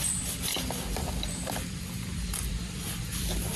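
Light handling of camping gear: a handful of faint, separate clicks and small scrapes over a low steady background rumble.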